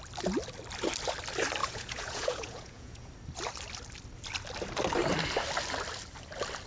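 A hooked striped bass, still full of fight, thrashing and splashing at the surface beside the boat hull in irregular bursts, strongest about half a second in and again about four and a half seconds in.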